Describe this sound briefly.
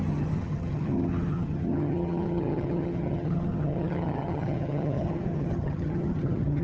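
A 250cc dirt bike's engine ridden hard off-road, its revs rising and falling over and over.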